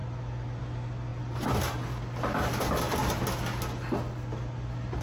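Electric stove being shoved and bumped into place on a bare particleboard floor: a cluster of knocks and clattering thuds about one and a half to two and a half seconds in, then a couple of single knocks, over a steady low hum.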